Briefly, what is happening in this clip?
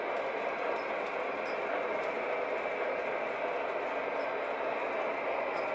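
Model steam locomotive and freight cars rolling along the layout track: a steady rumble of wheels on rail with faint, scattered clicks.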